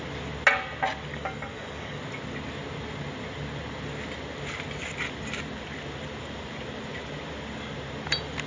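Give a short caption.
Metal tools and parts clinking and tapping at irregular intervals, with a steady low hum underneath.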